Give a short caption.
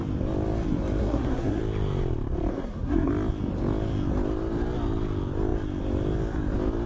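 Supermoto motorcycle engine being ridden in wheelies.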